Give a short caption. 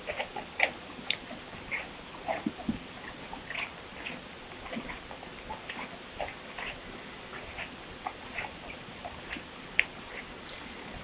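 Mother cat licking a newborn kitten clean: faint, irregular wet licking and mouth clicks.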